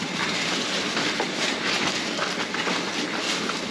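Pork cutlets frying in hot oil: a steady sizzle with scattered small crackles, the clearest about two seconds in.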